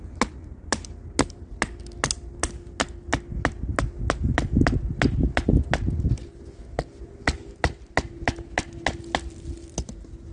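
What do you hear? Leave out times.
Batoning with a Kubey 269 knife: a wooden baton strikes the knife's spine again and again, driving the blade down to split a stick.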